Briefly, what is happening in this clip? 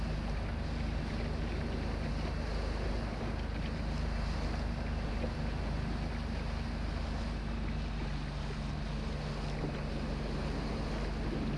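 Rigid inflatable boat's engine running at a steady speed, under heavy wind buffeting on the microphone and water rushing and slapping along the hull.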